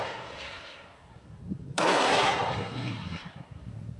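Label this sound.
rifle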